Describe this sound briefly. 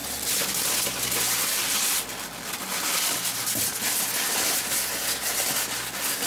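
Tissue paper rustling and crinkling as hands unwrap a packed succulent plant, with a faint steady low hum underneath.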